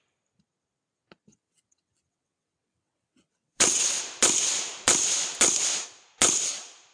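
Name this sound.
rifle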